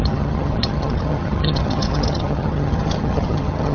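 Steady road and engine noise of a car driving, heard from inside the cabin: a low rumble with a few faint light clicks.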